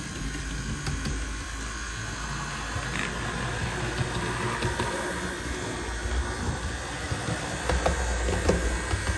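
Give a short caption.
HO-scale Athearn Blue Box GP38 model locomotive running along the track, its motor and drivetrain whirring steadily, growing louder and fainter as it passes close and moves away, with now and then a faint click. A little gear noise comes from its new gears, which have not yet worn in.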